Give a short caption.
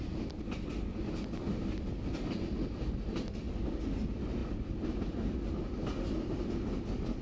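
Passenger train running at speed, heard from aboard: a steady, loud low rumble of the carriage with irregular sharp clicks of the wheels over the rail joints.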